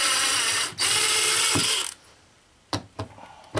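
Cordless drill driving a long screw into drywall in two runs of about a second each, the screw spinning through into the empty cavity behind with no resistance. Then a few light clicks near the end.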